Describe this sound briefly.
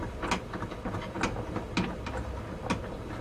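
Butane-fired model steam boiler heating up, with irregular ticks and crackles over a steady hum, while pressure has yet to build.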